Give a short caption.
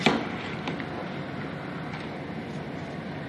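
Pieces of Lebanese flatbread frying in ghee in a pan, a steady sizzle, with a slotted spatula scraping and knocking against the pan as the crisping pieces are turned and lifted out.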